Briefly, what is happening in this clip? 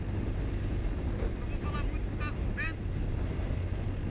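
Motorcycle engine running at a steady cruise with wind rushing past, a continuous low drone.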